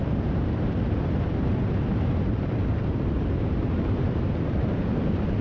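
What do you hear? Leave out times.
Light high-wing aircraft in flight: a steady engine drone buried in heavy wind rush over a wing-mounted camera, a deep, unbroken roar.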